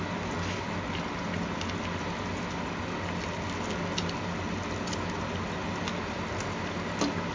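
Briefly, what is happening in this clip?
A pot of noodle soup boiling on the stove: a steady bubbling hiss with scattered small pops, over a steady low hum.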